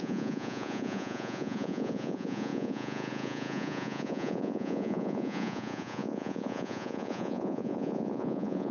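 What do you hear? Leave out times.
Motorcycle being ridden along a road: its engine runs steadily under wind rushing over the microphone.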